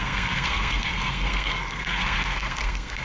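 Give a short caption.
Skis hissing through deep powder snow, faint and steady, with wind rumbling on the microphone and scattered small clicks and knocks.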